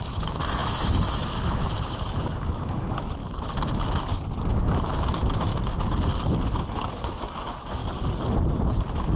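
Wind buffeting an action camera's microphone on a mountain bike descending at speed, with tyres rumbling and crunching over gravel and dirt and the bike rattling over the bumps.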